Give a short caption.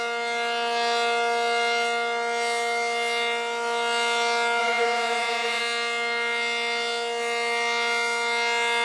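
ACA Cyclone 125 electromechanical tornado siren sounding a steady alert tone at full pitch, held level with slight slow swells in loudness, during its monthly test.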